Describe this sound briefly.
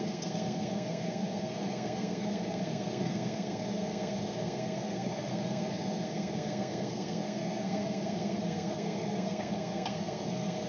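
Kitchen range hood exhaust fan running with a steady hum and rush of air, with a few faint clinks of a fork and wooden spoon in the cooking pot.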